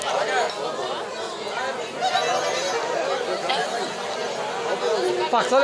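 Chatter of many people talking at once, no single voice standing out, until a nearer man's voice comes in near the end.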